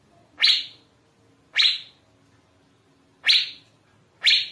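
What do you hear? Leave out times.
Asian fairy-bluebird calling.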